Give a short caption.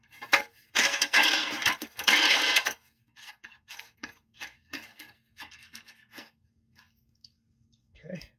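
Metal clinking, rattling and scraping as the parts of a chassis knockout punch are handled and fitted through a pilot hole in a sheet-metal enclosure. The sounds come as sharp clicks and several clattering bursts with quiet gaps between.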